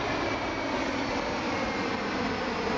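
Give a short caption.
Regional jet airliners passing low overhead on landing approach: a steady jet engine rush with a high turbofan whine. A swirling, sweeping quality comes as each jet goes over, and the sound changes abruptly several times at edits between passes.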